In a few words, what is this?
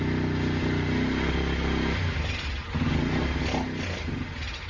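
motorcycle engine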